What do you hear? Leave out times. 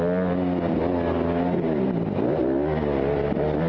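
Motocross bike engine ridden hard around a dirt track, its pitch repeatedly climbing as the throttle opens and dropping back for shifts and corners. Heard from the rider's helmet.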